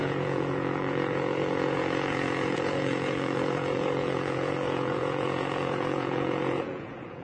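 Helicopter hovering with a searchlight on, a steady hum that holds one pitch, cutting off suddenly near the end.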